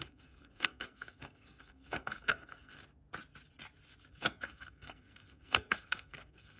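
A deck of tarot cards being shuffled by hand: a series of irregularly spaced sharp snaps and flicks of the cards.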